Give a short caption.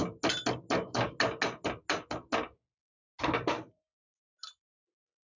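Small hammer tapping metal on metal on top of a valve in an overhead-valve small-engine cylinder head, to seat the valve keepers in the groove of the valve stem.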